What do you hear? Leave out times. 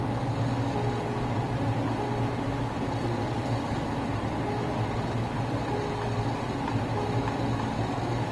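Steady low background hum with a faint higher tone that comes and goes.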